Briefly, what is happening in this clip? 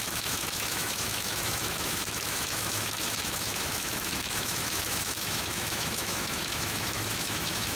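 Steady rain falling, a dense even hiss of drops with many sharp ticks of single drops striking close by.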